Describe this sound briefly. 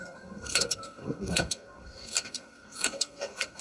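Hand shears snipping through a sheep's fleece.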